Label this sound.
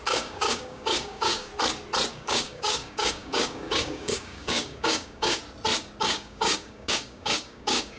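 clicking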